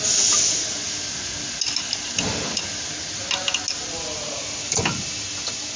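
A metal rod tapping and scraping against the gears inside an open rear differential, a few scattered light metallic clicks and ticks starting about one and a half seconds in.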